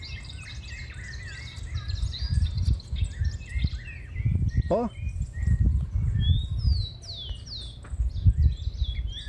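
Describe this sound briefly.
Several birds chirping and calling.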